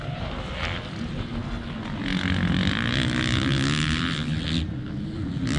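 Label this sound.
dirt bike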